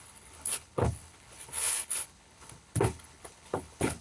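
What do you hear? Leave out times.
Irregular knocks and thuds of tools and boards being picked up, moved and set down on a plank floor, about nine in all at uneven intervals, a few of them sharper and louder.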